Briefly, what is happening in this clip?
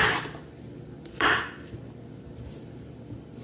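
Kitchen knife halving lemons on a wooden cutting board, with sharp knocks of the blade against the board.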